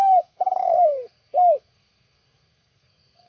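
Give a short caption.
Male spotted dove cooing.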